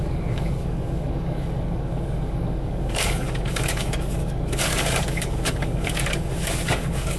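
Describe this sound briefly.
Steady low hum of a car engine idling, heard inside the cabin.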